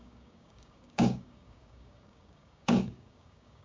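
A pointed metal tool striking a Sony Ericsson Xperia smartphone, three sharp knocks about a second and a half apart.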